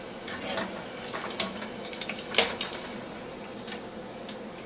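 Potato wedges frying in hot canola oil with a smooth, steady hiss rather than bubbling, the sign that the first fry is done. A wire spider skimmer scoops them out with a few light clicks and one sharp metal clatter against the pot about two and a half seconds in.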